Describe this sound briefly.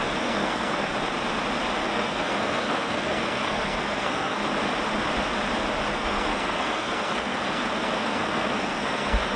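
Water falling in a curtain of streams off a flume bridge and splashing into the canal below: a loud, steady rush.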